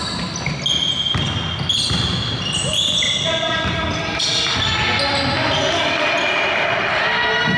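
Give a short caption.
A basketball dribbled on a hardwood court in a large, echoing gym, with players' voices calling out during live play and a few brief high squeaks.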